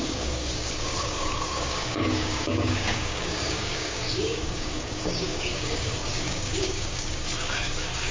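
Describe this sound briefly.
Watery spiced gravy simmering with a steady hiss in a pan as boiled yellow peas are added and stirred in.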